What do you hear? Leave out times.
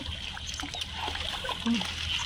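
Water splashing and trickling as a bamboo-framed fishing net is worked and lifted through a pond thick with water hyacinth, with scattered small drips and clicks.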